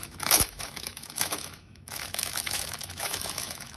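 Clear plastic packaging crinkling and crackling as it is handled and pulled off a planner cover, loudest about half a second in, with a brief pause near the middle.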